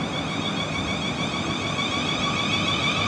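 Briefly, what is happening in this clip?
Electric multiple-unit train.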